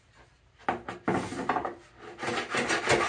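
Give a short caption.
Hand plane run on its side along a shooting board, trimming the edge of a wooden panel in a series of strokes, with pauses between them. A few light knocks come first as the board is set against the fence.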